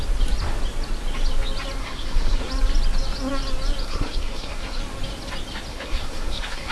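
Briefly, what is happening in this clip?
Insects buzzing in a wavering hum.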